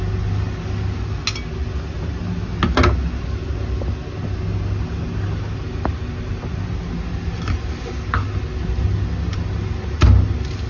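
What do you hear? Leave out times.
Cleaver chopping ears of corn into pieces on a plastic cutting board.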